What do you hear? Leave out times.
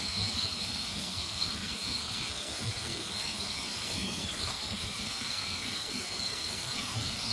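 Handheld angle grinder with a sanding disc running and sanding across a wooden board.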